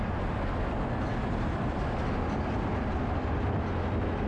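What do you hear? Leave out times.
Steady rumble of a container semi-truck on the move at close range: its diesel engine and heavy tyres running together with road noise.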